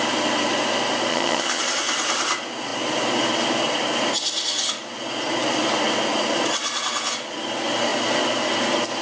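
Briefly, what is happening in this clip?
Clicks and knocks of a Ryobi benchtop bandsaw being adjusted by hand.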